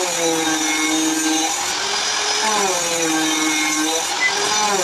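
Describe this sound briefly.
Small handheld electric circular saw cutting through a wooden board, its motor pitch dipping and recovering as the blade bites.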